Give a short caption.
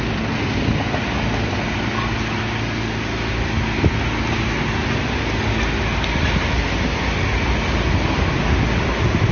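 Steady city traffic noise: a continuous low engine rumble and hum under a general street wash.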